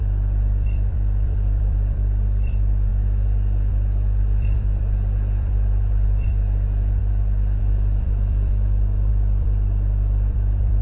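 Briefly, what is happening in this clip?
Steady low electrical hum from the recording chain.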